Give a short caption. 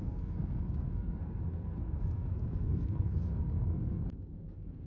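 Low, steady rumble of a car driving, heard from inside the cabin: road and engine noise.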